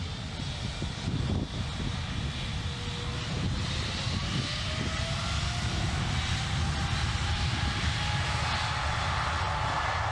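Jet engines of a large Emirates wide-body airliner moving along the runway: a steady rushing noise with a whine that rises gently in pitch and slowly grows louder.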